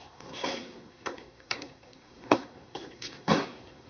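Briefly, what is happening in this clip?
A steel spoon scrapes and clinks against a stainless steel pan as chicken is stirred and coated in a thick sauce.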